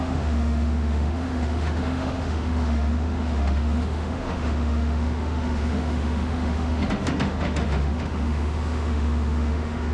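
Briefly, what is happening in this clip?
Caterpillar E200B excavator's diesel engine running steadily under hydraulic load, its pitch wavering up and down as it works the arm to load soil into a dump truck.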